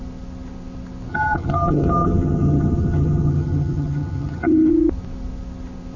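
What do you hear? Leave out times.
Touch-tone telephone dialling 9-1-1.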